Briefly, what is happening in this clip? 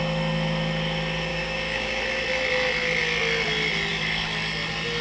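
Taig CNC mini mill running a profile cut.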